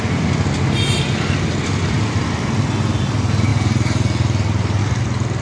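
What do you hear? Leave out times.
Street traffic.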